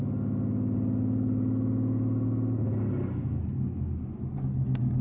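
LS V8 engine of a swapped Mazda RX-7 FD pulling steadily, heard from inside the cabin. About two and a half to three and a half seconds in its note breaks off and the level dips briefly, then it picks up and runs steadily again.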